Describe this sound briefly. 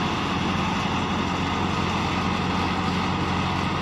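Massey Ferguson 385 tractor's diesel engine running steadily under load, driving a PTO-powered thresher that whirs as it threshes pearl millet.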